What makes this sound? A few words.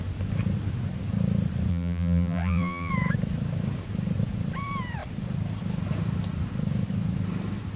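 cat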